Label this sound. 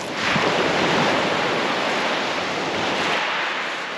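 ocean waves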